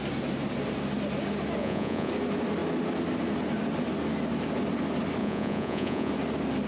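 An open-air safari truck driving along, heard from on board: a steady low engine hum under a dense, continuous rumble of the vehicle and its wheels on the track.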